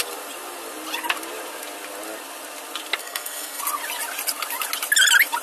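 A fork clicking and scraping in a wok as shredded vegetables are stir-fried over a gas flame, over a steady sizzle. Near the end a loud, high-pitched squeak wavers for about half a second.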